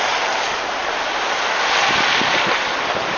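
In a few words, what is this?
wind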